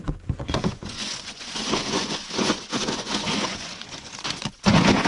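A plastic bag of ice crinkling and crackling as a hand rummages in a cooler to put a freshly caught crappie on ice, with a louder thump near the end.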